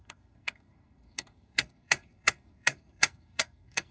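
Small hammer tapping a tool against the carburetor's mixture-screw caps, metal striking metal: a few light taps at first, then steady, harder taps about three a second from about one and a half seconds in.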